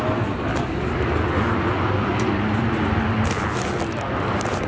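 Motocross bike engines running on the dirt track: a steady low rumble with a wavering engine note. A few sharp clicks come about three and a half to four and a half seconds in.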